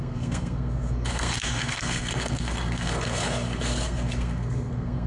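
A white bag crinkled by hand, giving a run of crackles from about a second in until about four and a half seconds in, over a steady low hum.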